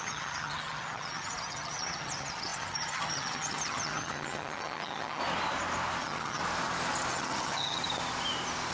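Open-air ambience: small birds chirping, a steady low hum underneath, and a swell of rushing noise that peaks about halfway through.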